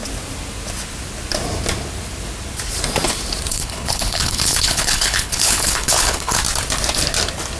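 A 2018 Panini Classics football card pack's wrapper being torn open, with a dense run of crackling and crinkling that starts about two and a half seconds in and lasts roughly four seconds. A couple of light clicks from the cards in hand come before it.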